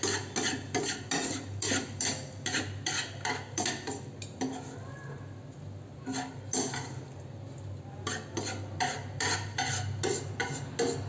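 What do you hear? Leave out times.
A utensil scraping and knocking against a non-stick frying pan and a ceramic plate while stir-fried beef and celery is scooped out.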